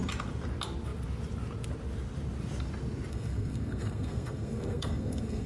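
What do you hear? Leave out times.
Scattered light metallic clicks and clinks of a 5 mm Allen key against the bolts and bracket of a motorcycle's battery side cover as the bolts are turned back in, over a steady low hum.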